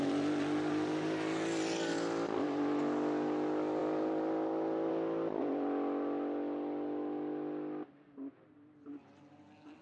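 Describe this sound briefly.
Maserati MCXtrema's 3.0-litre twin-turbo V6 race engine pulling hard.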